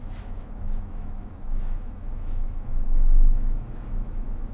mori tower, skydeck, roppongi, tokyo - below skydeck
machinery and elevator
Tokyo, Japan, 16 November 2013, 19:55